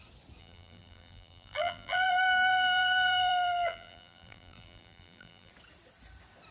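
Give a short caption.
Roosters crowing.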